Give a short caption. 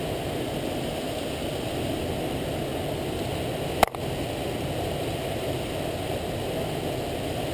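Steady rushing roar of a mountain torrent and waterfall below the rock face.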